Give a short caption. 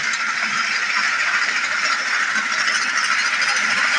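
Battery-powered motorized toy train engines whirring steadily as they pull their cars around a plastic track. The whir swells and fades slowly as the trains move nearer and farther.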